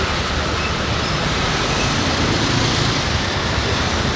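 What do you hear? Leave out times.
Steady rushing roar of a swollen, muddy river in flood, with road traffic mixed in.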